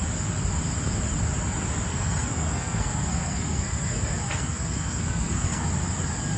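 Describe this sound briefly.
Evening insect chorus, crickets trilling in one steady, unbroken high-pitched tone.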